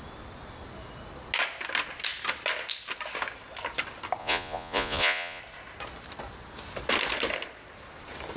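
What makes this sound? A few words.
table knocking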